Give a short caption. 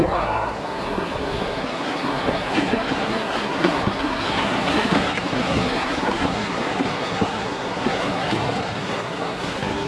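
Wind and moving water, with wind rumbling on the microphone.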